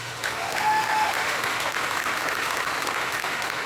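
Crowd applauding, many hands clapping at once, swelling about half a second in and holding steady.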